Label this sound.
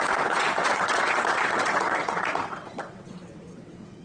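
applause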